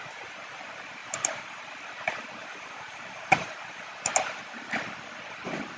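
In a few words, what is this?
computer mouse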